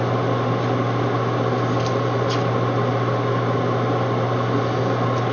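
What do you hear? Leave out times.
Steady low hum of a running electric motor or fan.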